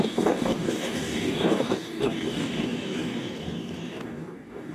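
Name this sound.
RC monster truck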